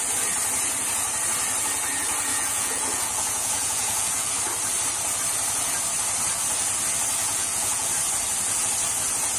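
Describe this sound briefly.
Large vertical band saw running steadily as a log is fed through its blade and sawn into planks, a loud unbroken machine sound with no pauses.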